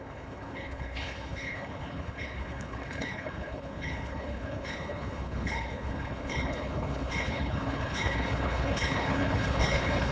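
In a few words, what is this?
train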